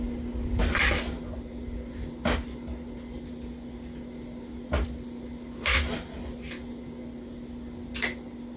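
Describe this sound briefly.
A small knife cutting tomatoes on a plastic cutting board: scattered sharp knocks of the blade and fruit against the board, about eight in all, over a steady low hum.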